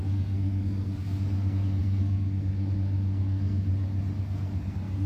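Boat engine running at a steady speed: a loud, deep, even drone with a low hum and a couple of steady higher tones above it.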